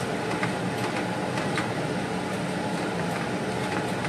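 Steady mechanical hum in the kitchen, with a few faint clicks from stirring the masala and water in the kadai.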